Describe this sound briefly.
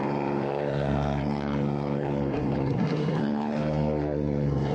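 North American T-6 Texan flying aerobatics overhead, its nine-cylinder Pratt & Whitney R-1340 Wasp radial engine and propeller running loud and steady.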